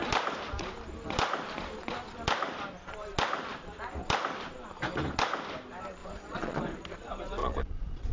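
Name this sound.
pistol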